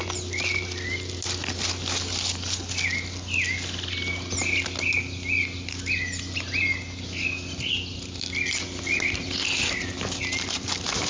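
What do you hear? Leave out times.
A bird calling in a long series of short, quickly repeated chirps over a steady low hum.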